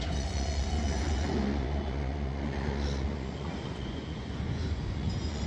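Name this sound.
traffic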